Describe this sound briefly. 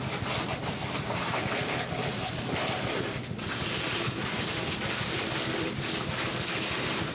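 Continuous irregular rustling with many small clicks: hands handling the statue's parts and their packaging.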